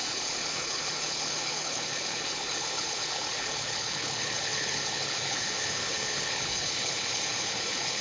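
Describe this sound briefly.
Electric chop saw with a 14-inch diamond blade cutting through quarter-inch-thick square steel tubing: a steady high whine of the motor over a continuous grinding hiss of the blade in the steel.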